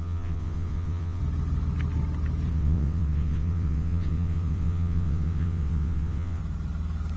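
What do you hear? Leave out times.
BMW E30 325i's 2.5-litre straight-six engine idling steadily, slowly growing louder.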